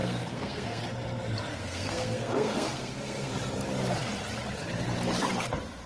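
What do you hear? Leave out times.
Jet ski engine running at speed across the water, a steady drone that wavers in pitch as the rider turns, with repeated rushes of noise over it.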